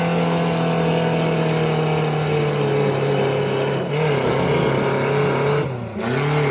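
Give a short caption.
Suzuki Jimny off-road engine revving hard under load while climbing a muddy rut.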